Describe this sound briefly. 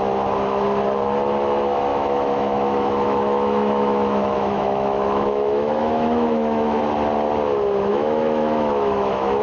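A 50 hp two-stroke outboard motor fitted with a water-jet unit, running steadily at speed and driving an inflatable boat through shallow water. The revs dip briefly and pick up again several times.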